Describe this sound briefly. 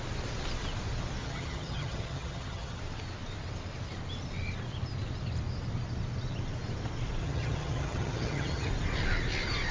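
Birds calling over a steady background noise.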